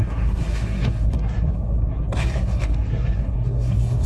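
A man chewing a mouthful of taco, with a brief appreciative "mm" at the start and a few faint mouth clicks, over a steady low hum inside a car.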